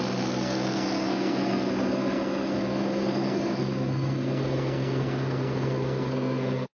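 Heavy truck's diesel engine running at a steady pitch. The sound cuts off abruptly about six and a half seconds in.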